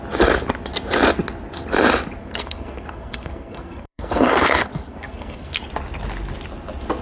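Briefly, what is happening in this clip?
Someone eating Shanghai shrimp pasta: noodles slurped in about five loud noisy bursts, with small wet chewing clicks between them.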